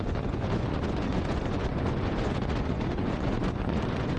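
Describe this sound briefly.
Steady wind rush buffeting the microphone of a Yamaha Ténéré 700 ridden at road speed, with the bike's engine and tyre noise running underneath.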